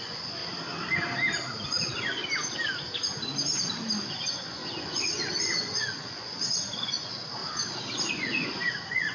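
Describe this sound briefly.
Brahminy myna (brahminy starling) singing: a long, varied run of short whistles, chirps and falling notes, over a steady high-pitched drone.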